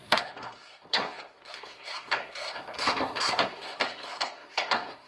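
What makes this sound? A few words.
scraping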